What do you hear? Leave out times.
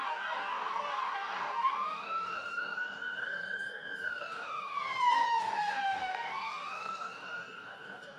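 Emergency vehicle siren switching between a fast yelp and a slow wail.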